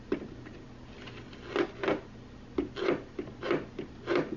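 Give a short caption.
Fingertips repeatedly pressing into and pulling off tacky sticker residue on a plastic sewing machine casing: a long irregular run of short sticky taps and pops, some in quick clusters.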